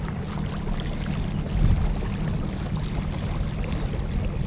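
Kayak under way on an electric trolling motor: water rushing and splashing along the hull, over a steady low hum.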